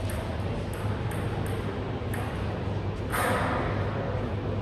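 Sports-hall room tone: a steady low hum with a few faint taps, and a brief rise of noise about three seconds in.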